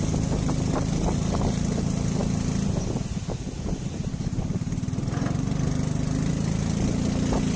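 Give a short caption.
Engine of a small wooden boat running steadily under way, with rushing wind and water.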